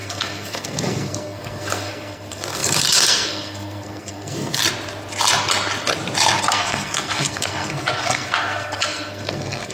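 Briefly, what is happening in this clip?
Giant panda crunching and chewing crisp food close to the microphone: a rapid run of crunches.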